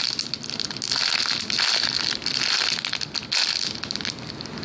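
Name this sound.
plastic bag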